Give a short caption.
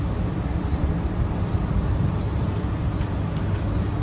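Steady low background hum and rumble.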